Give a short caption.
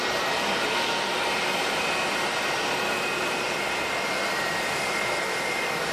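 Jet airliner engines running: a steady rush of noise carrying several high whining tones that drift slightly in pitch.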